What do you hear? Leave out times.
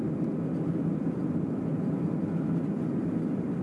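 Steady, loud rush of an Airbus A319's jet engines and runway rumble heard from inside the passenger cabin as the airliner rolls along the runway.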